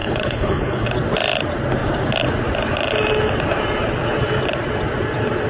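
Road noise inside a moving car's cabin: a steady rumble with irregular rattling clicks, the loudest about a second in. A faint steady tone comes in about halfway through.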